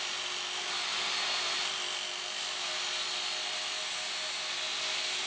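Work Sharp electric belt sharpener running steadily, its motor hum under the high hiss of the abrasive belt grinding the flat side of a kitchen knife's blade.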